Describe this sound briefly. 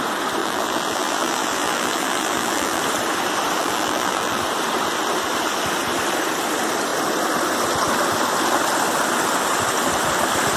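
Small forest creek cascading over rocks.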